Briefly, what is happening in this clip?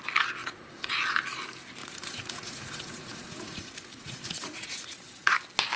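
Eggs being beaten in a glass bowl.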